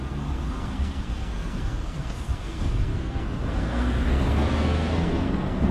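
A car driving past, its engine rumble and tyre noise swelling about halfway through.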